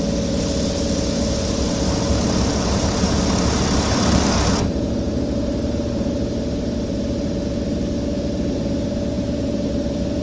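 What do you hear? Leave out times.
High-pressure water spray from a Mark VII ChoiceWash XT touchless car wash hitting the car, heard from inside the cabin.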